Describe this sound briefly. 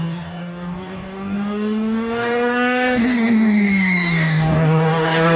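A rally car's engine, pulling hard toward the camera with its pitch climbing.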